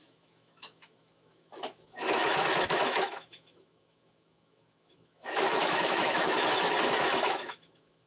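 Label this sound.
sewing machine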